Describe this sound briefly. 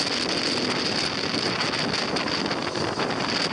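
Heavy wind rush on the microphone of a moving motorcycle, with a steady high whine. Under it the motorcycle engine's note rises in pitch several times as the bike accelerates.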